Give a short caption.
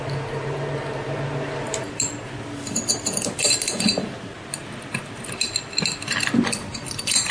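Small metal engine-kit parts clicking and clinking as a steel shaft and small screws are handled and fitted into the engine base by hand, with a few sharper knocks.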